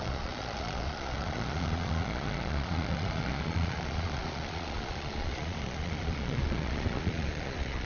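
Steady rushing of a fast-flowing river, heaviest in the low end, mixed with wind on the microphone.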